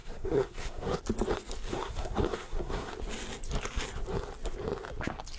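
A metal spoon digging and scooping through crushed ice in a stainless steel bowl, with a dense run of crunching and crackling.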